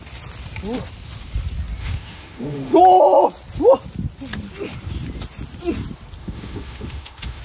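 Loud, short vocal exclamations from a young man about two and a half to three and a half seconds in, with a few quieter calls before and after.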